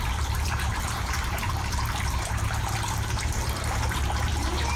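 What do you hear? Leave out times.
Water running steadily into a shallow tiled tank, a continuous splashing flow with a low steady hum underneath.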